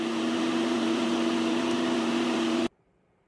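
Laminar flow hood blower running: a steady airy hiss with a low hum, cutting off abruptly about two and a half seconds in.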